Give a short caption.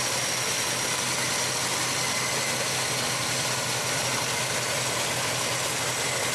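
Pontiac Firebird's engine idling under an open hood.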